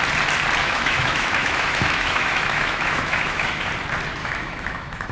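Audience applauding, thinning out and fading near the end.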